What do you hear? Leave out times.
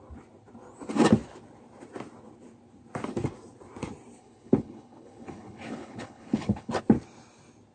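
Stiff card of a 3D paper mask being handled and pressed from inside: irregular rustling, crinkling and tapping of paper.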